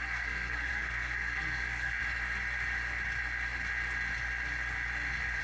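Vacuum pump running steadily as it pumps down a vacuum chamber: a constant drone with a higher steady whine over it.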